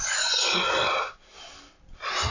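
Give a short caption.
A man's heavy, forceful breathing: a few irregular hissing exhales and gasps, one of them strained with a little voice in it, and faint short clicks between them.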